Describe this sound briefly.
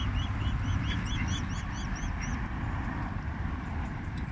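Mute swan cygnet peeping.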